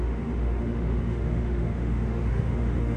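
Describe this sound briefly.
A ferry's engine running with a steady low drone, under a continuous rush of wind and water noise.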